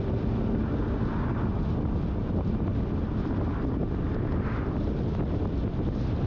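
A car on the move: a steady low rumble of road and engine noise, with wind buffeting the microphone and a few soft swells.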